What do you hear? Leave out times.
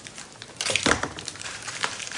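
A bubble-wrap pouch of art supplies crinkling and rustling as it is handled in a cardboard box, in irregular spells.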